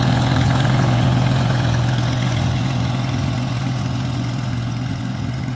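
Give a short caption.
Allis-Chalmers T816 garden tractor's engine running at a steady speed with its 48-inch mower deck engaged while mowing.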